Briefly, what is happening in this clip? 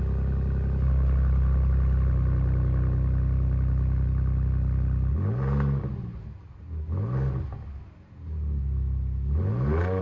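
Ford Ranger Raptor's twin-turbo V6 heard at its dual tailpipes: it comes in with a short rise in revs and runs steadily.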